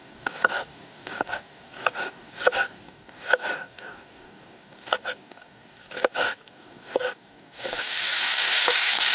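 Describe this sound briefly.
A run of sharp knocks.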